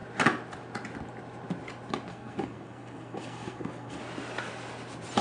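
Small cardboard graphics-card retail box being handled and opened by hand: a few light knocks and scrapes of cardboard, one about half a second in and the loudest just before the end.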